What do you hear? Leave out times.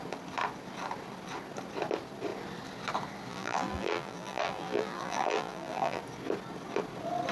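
Wet clay pot chips being bitten and chewed: a run of sharp, irregular crunches and clicks, some much louder than others.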